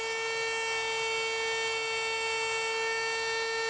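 DeWalt DWP611 compact router running at full speed with a steady high whine, making a light climb cut of a shallow rabbet around the edge of a veneered round tabletop.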